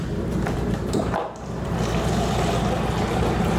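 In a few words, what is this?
water dispenser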